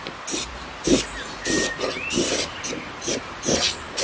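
Charcoal pencil drawn in quick strokes across a hardboard panel: a series of short, scratchy sweeps, about two a second.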